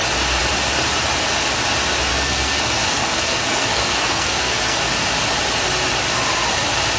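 Beef sinigang broth at a rolling boil in a wide pan on a gas stove: a steady bubbling hiss, with a low hum underneath.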